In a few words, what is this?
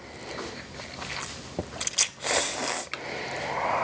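noodle slurping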